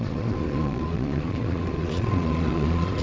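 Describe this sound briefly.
Asphalt mixing plant machinery running: a loud, steady mechanical noise with several steady humming tones.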